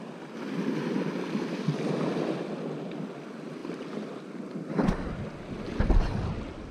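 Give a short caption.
Sea waves breaking and washing up a shingle beach.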